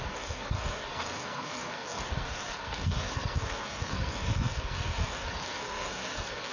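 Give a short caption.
Cicadas buzzing in a loud, high-pitched steady drone.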